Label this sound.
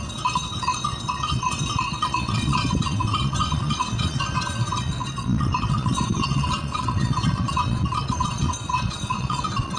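sheep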